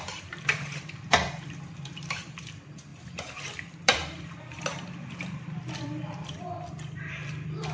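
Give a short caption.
Utensils clinking and scraping against a stainless steel pot as boiled chicken feet are stirred and scooped, in frequent sharp clicks.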